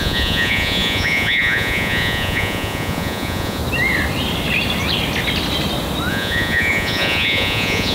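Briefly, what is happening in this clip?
Small songbirds chirping and singing in short clusters of quick notes, over a faint steady outdoor hiss.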